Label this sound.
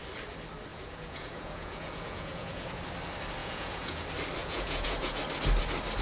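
pencil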